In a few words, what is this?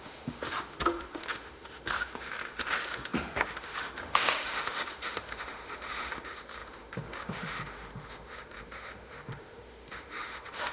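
power drill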